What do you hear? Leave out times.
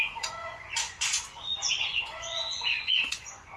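Caged white-rumped shamas calling: short high chirps and whistles again and again, mixed with sharp clicks and wing flutters from birds moving about in their cages.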